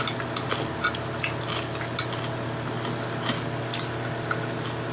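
Light, irregular clicks of a fork against a plate during a meal, over a steady low hum.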